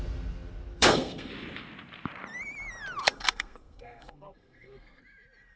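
A single shot from a Benelli Lupo bolt-action rifle in .300 Winchester Magnum about half a second in, the loudest sound, ringing out as it echoes away. About two seconds later a high whinny-like call falls in pitch, followed by two sharp clicks and soft low voices.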